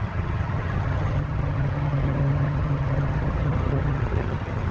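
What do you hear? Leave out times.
Ford Focus Mk2's custom straight-piped duplex exhaust, catalytic converter still fitted, on the move.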